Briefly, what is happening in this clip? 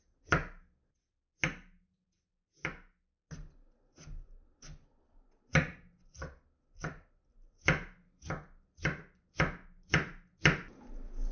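Kitchen knife cutting on a wooden cutting board.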